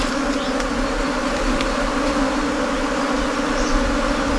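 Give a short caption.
Swarm of honeybees buzzing around their dug-open underground nest, a steady, unbroken hum of many wings.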